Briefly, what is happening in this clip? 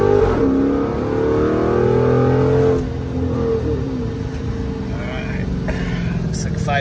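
2009 Dodge Charger SRT8's 6.1-litre Hemi V8 accelerating hard from a launch at about 1500 rpm, heard from inside the cabin.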